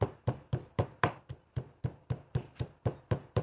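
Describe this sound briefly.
Pestle pounding garlic, shallot and ginger in a mortar.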